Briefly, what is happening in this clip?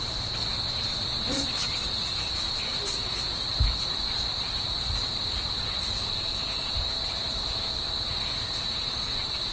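Continuous high-pitched trilling of singing insects in the woods, one steady unbroken tone, with a few faint soft knocks scattered through it.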